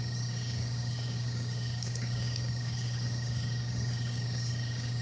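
Steady low hum from a greenhouse aquaponics system, mixed with the roar of a rocket mass heater on a test burn. A rhythmic high chirping repeats a few times a second.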